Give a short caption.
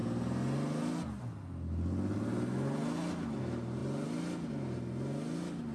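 Deleted and tuned Cummins diesel in a 2021 Ram pickup, revving hard while the rear tyres spin in a burnout. It starts as a low steady drone.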